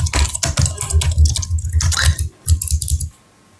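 Computer keyboard being typed on: a quick, irregular run of key clicks that stops about three seconds in.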